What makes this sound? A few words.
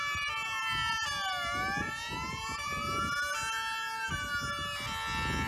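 siren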